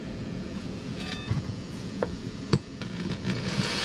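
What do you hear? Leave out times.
Corded drill spinning a hole saw as it starts cutting the shower drain hole through the floor.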